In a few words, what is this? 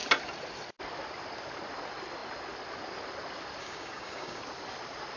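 bamboo pole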